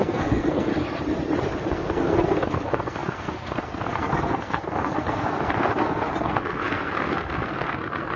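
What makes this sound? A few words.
passenger train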